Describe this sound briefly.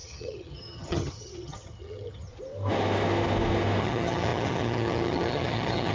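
Powder coating booth and spray gun running: a steady electric motor hum under a hiss of air as powder is sprayed.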